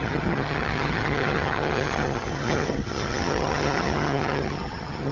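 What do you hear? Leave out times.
Avro Vulcan bomber's four Rolls-Royce Olympus turbojets, a loud, steady jet roar as the aircraft banks low overhead.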